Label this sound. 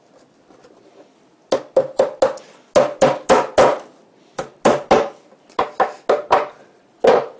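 wood knocking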